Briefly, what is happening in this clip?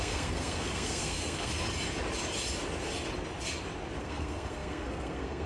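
An R46 subway car in motion, heard from inside the car: a steady low rumble of the train running on the rails.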